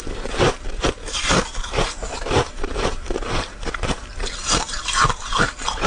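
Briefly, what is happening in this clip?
Close-miked chewing of a mouthful of hard, frosty ice.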